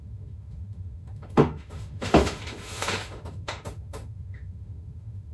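A sheet of paper being picked up and unfolded: a light knock about a second in, then about a second of crinkling paper, followed by a few small clicks.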